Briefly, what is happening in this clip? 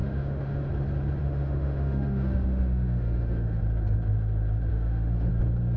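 Onboard sound of a Ligier JS49 sports prototype's Honda engine as the car slows after its hill-climb run.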